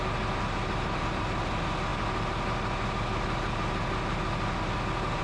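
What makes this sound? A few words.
tractor engine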